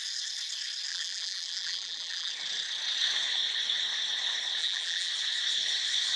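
A steady, high-pitched chorus of insects, growing a little louder about three seconds in.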